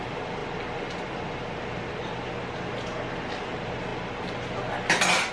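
Light clinks and scrapes of a knife and kitchen utensils at the stove over a steady low hum, with a louder scrape or rustle about five seconds in.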